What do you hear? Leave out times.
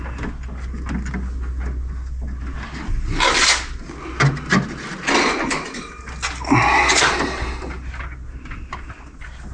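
Scattered clicks, scrapes and rustles of hands and wire strippers working wires inside an open breaker panel.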